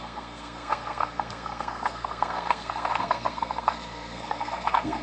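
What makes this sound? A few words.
wind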